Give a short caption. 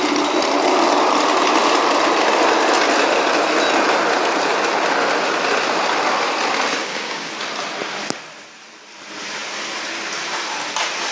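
Motorised Tomica toy train's small electric motor whirring steadily, with its wheels rattling on plastic track.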